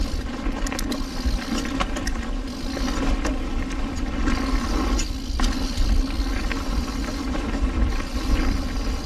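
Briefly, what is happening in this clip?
Mountain bike rolling fast down a rough dirt trail: steady wind and tyre rumble on the rider's camera, with constant rattles and knocks from the bike over bumps.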